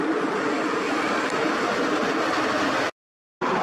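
Steady rushing background noise with no clear source. It is broken by a single sharp click about one and a half seconds in, and drops to dead silence for half a second about three seconds in before it resumes.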